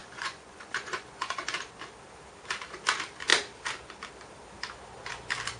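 Steel and brass bolts, nuts and threaded rods clinking against each other and the sides of a sheet-metal tin as a hand rummages through them. The clicks and rattles are light and irregular, spread through the whole stretch.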